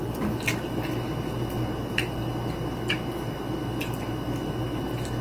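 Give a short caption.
Someone chewing juicy pomelo flesh with wet mouth sounds, a few short sharp clicks scattered through.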